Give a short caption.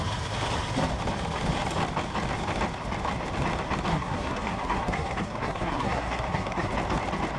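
Westland Lysander's radial engine running, heard from inside the cockpit as the aircraft taxis over grass.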